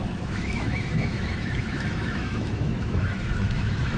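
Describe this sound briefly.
Wind rumbling on the microphone and water lapping against the hull of a small boat drifting on open water. The rumble is steady throughout.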